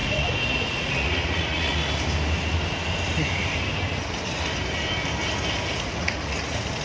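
Steady outdoor background noise with a low rumble and faint high twittering, which cuts out for a split second just after the start. A single sharp click comes about six seconds in.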